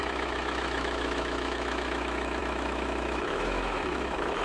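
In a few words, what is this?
car engine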